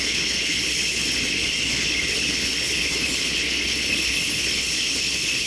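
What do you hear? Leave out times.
Cessna 208B Grand Caravan's Pratt & Whitney Canada PT6A turboprop starting up.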